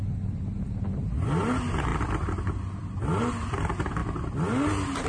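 Porsche 991 Turbo's twin-turbo flat-six, running a big-turbo kit, idling on a dyno and revved in three quick throttle blips, each a rising sweep in pitch followed by sharp crackles from the exhaust.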